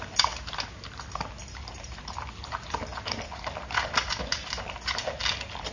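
Pit bull eating soft scrambled eggs from a stainless steel bowl: faint chewing and licking, made up of many small irregular clicks and smacks.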